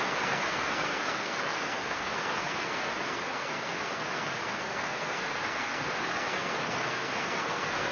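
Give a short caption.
Steady rushing noise, like heavy rain or running water, with no singing or tune in it.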